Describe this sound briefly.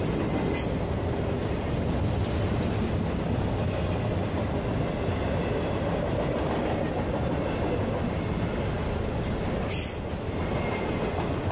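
BNSF intermodal freight train passing close by: the steady, loud rumble of steel wheels on rail from double-stack well cars and trailer-carrying spine cars.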